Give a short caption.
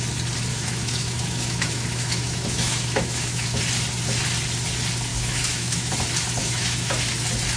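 Sliced meat sizzling in a frying pan while a wooden spatula stirs it, with scattered scrapes and taps against the pan.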